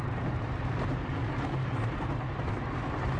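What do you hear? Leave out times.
Road and engine noise inside a moving car's cabin: a steady, loud low rumble.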